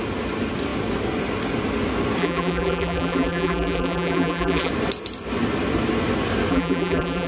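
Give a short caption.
Hammering.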